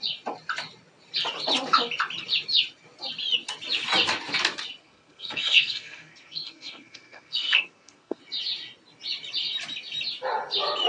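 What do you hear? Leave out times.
Young chickens settling on a roost, peeping and chirping almost without pause, with lower soft calls now and then and a few wing flaps and thumps as birds shift on the perch.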